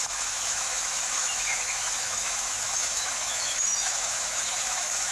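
Steady rain sound, an even hiss of rainfall with no low end.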